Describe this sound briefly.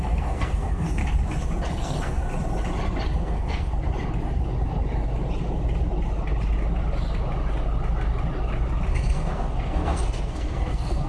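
Sacramento light rail train in motion, heard from inside the car: a steady low rumble with scattered small clicks and knocks.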